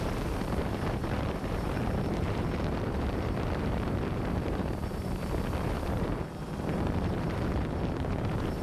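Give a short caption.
Wind buffeting the microphone of a camera drone in flight, with the faint hum of its propeller motors underneath.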